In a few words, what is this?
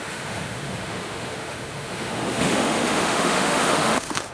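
sea waves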